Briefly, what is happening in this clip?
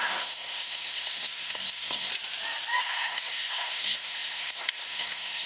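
Red ant eggs stir-frying in a hot steel wok: a steady sizzle with a metal spatula scraping and clicking against the pan as the food is turned.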